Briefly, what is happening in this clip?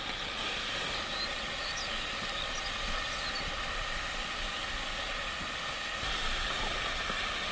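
Steady hissing sizzle of lamb deep-frying in hot ghee over a wood fire.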